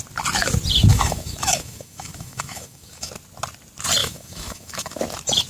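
Akita Inu dogs chewing pieces of apple: irregular crunching, loudest about a second in.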